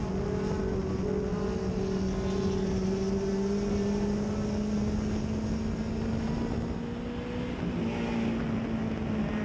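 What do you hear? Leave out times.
Engine of a Pony-class dirt-track race car heard from inside its cockpit, running flat out.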